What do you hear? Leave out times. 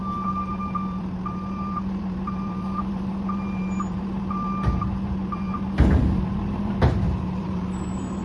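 Heil rear-loader garbage truck's diesel engine running steadily.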